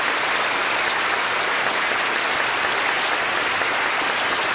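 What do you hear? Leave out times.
Audience applauding: a steady, dense round of clapping.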